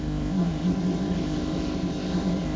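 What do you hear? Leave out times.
Steady electrical mains hum picked up through the sound system: a constant low buzz made of a few held tones that does not change.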